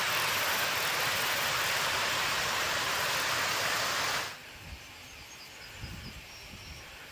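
Steady rushing of a mountain stream, which cuts off abruptly about halfway through. A much quieter stretch follows, with a few soft low thumps and a short run of faint high chirps.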